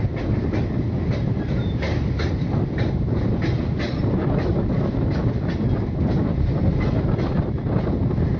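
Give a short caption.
Train running across a steel truss rail bridge, heard from aboard: a steady, loud rumble of wheels on rails with a dense run of quick clacks.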